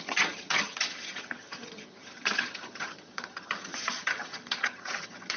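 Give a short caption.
A sheet of paper being folded by hand into a paper airplane: crinkling and rustling, with many short, sharp scrapes as the folds are pressed and creased flat.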